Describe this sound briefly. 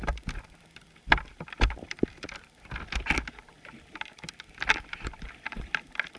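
Underwater knocking and rattling of a chum pot rig, heard through a GoPro's waterproof housing.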